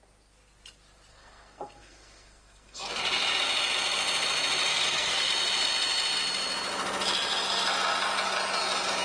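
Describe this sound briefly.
Band saw cutting a boxwood spoon blank.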